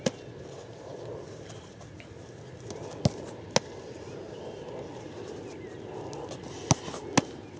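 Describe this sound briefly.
Football being kicked at a goalkeeper and stopped by his gloves.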